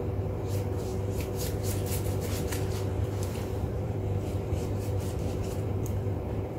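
Silicone pastry brush dabbing and stroking egg wash onto braided challah dough, a run of short, soft scratchy brushing sounds at an irregular pace. A steady low hum runs underneath.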